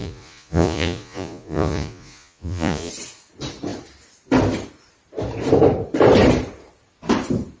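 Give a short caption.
Footsteps walking away.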